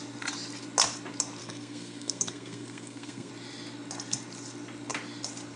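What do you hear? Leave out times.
Meat being mixed into Italian dressing in a dish for a marinade: irregular wet squishing with scattered short clicks, over a steady low hum.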